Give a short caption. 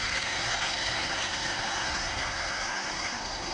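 Brushless electric motor and propeller of a Flyzone Cessna 182 RC model plane whining during its takeoff run.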